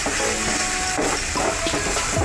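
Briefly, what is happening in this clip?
Wooden spatula stirring and scraping onions and ground spices as they are sautéed in oil in an aluminium kadai, the mixture sizzling, with irregular scrapes against the pan.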